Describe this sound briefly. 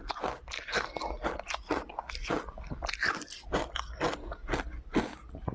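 Close-miked eating of a matcha-powder-coated dessert.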